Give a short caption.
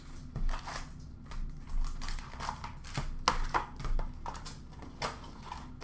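Hockey card boxes and wrapped packs being handled and opened by hand.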